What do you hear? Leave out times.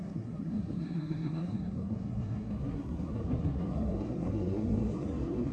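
B&M launched roller coaster (Mandrill Mayhem) on a test run, its train rumbling along the steel track.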